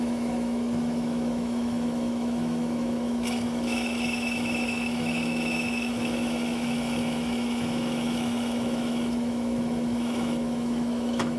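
Delta drill press running with a steady hum. From about three and a half seconds in until nearly ten, the carbide pen mill cuts into the end of a Brazilian rosewood pen blank, adding a higher scraping whine, and trims it down to the brass insert.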